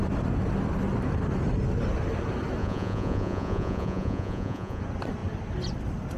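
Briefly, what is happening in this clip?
Outdoor town ambience.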